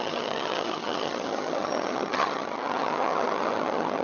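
Nagasaki Electric Tramway streetcar passing close by, rumbling along the track. There is a sharp click near the start and another about two seconds in, and a faint high wheel squeal in between.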